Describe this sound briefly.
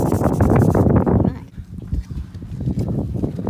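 A fiberglass boat's gel coat being hand-sanded with a sanding block and 400-grit wet-and-dry paper.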